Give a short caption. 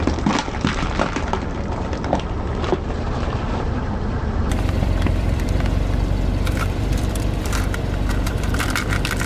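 Hollow plastic capsule toys cracking and crunching under a car tyre.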